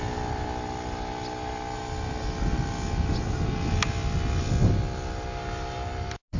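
RC model Cessna 182's O.S. 95 four-stroke glow engine running steadily in flight, a droning propeller note with a steady pitch. The sound drops out for a moment near the end.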